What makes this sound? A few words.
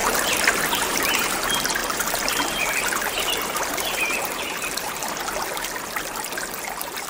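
stream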